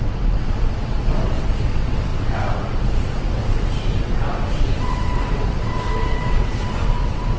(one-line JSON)
{"title": "E. Bronson Ingram Studio Arts Center, Nashville, TN, USA - inside an office with HVAC", "date": "2020-03-16 14:27:00", "description": "recording from inside an office with the custodial staff whistling", "latitude": "36.14", "longitude": "-86.81", "altitude": "169", "timezone": "America/Chicago"}